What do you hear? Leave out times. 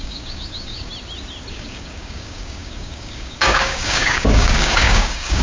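A small songbird sings a quick run of high chirps that steps downward in pitch.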